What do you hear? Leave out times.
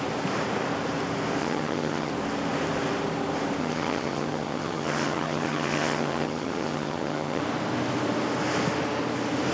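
Choppy sea and spray rushing, with wind buffeting the microphone, over the steady drone of a boat engine.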